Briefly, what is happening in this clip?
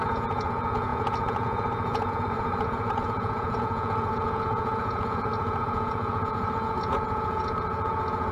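John Deere compact utility tractor's diesel engine running steadily while it drives through tall grass, with a steady high whine over the engine note.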